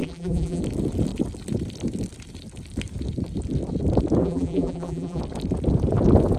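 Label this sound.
wind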